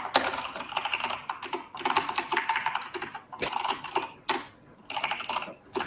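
Typing on a computer keyboard: quick runs of key clicks in bursts, with brief pauses about one and a half seconds in and again near the end.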